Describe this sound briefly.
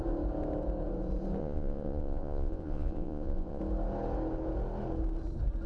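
Jaguar car's engine running at speed in a road tunnel, a steady drone over heavy low rumble.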